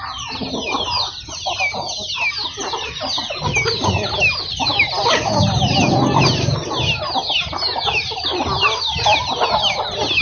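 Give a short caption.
Chickens feeding as a flock: a constant chorus of chicks peeping in short falling chirps, with hens clucking underneath.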